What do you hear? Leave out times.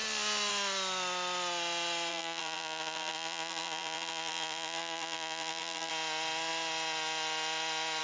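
Husqvarna 545 two-stroke chainsaw at full throttle cutting through a log, making a test cut with a freshly hand-filed round-file chain that the owner judges "not perfect, but not bad". The engine note holds steady under load with slight dips.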